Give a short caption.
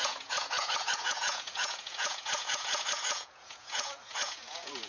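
AK-pattern airsoft rifle firing on full auto: a fast, even rattle of shots in two long bursts.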